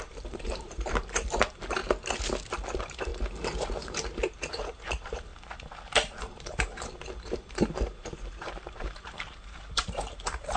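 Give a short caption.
Close-miked chewing and biting of a boiled giant octopus tentacle: a dense, continuous run of wet mouth clicks and smacks.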